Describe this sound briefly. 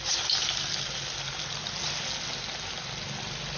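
Falafel balls deep-frying in hot oil in a kadhai: a steady sizzling hiss with a few sharper crackles as more balls are dropped into the oil.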